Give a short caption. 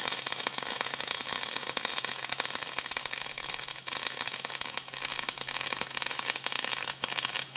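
Lincoln wire-feed welder arc crackling steadily as a bead is run on the steel blade yoke of a Cat D5C dozer.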